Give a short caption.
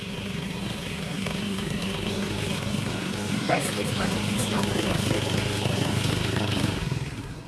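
Loncin 224cc single-cylinder four-stroke gasoline engine pull-started with its recoil starter.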